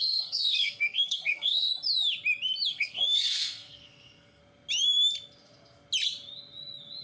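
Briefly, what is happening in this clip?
Oriental magpie-robin (kacer) singing.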